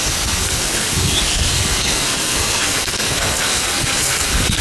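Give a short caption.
Outdoor ambience.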